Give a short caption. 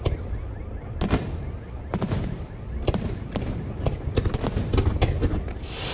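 Aerial firework shells bursting in rapid, irregular succession over a continuous low rumble.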